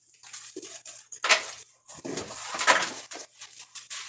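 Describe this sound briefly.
Irregular rustles and soft knocks, like objects being handled, with a faint low hum underneath.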